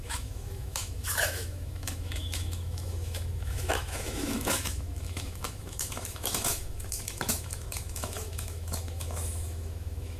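Plastic packaging crinkling and rustling in the hands, with irregular clicks and knocks from a plastic power bank being handled and turned over; the busiest stretches come about a second in and again around the middle.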